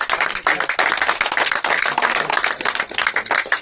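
A small crowd clapping by hand, rapid, irregular claps overlapping throughout.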